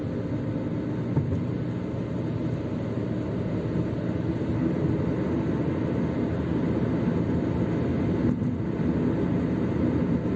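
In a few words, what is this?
car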